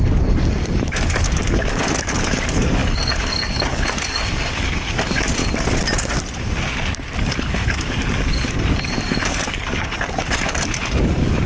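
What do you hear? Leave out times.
Mountain bike riding down a dirt singletrack: tyre rolling noise and the bike rattling over the trail, picked up by a handlebar-mounted phone, with a few brief high-pitched squeaks.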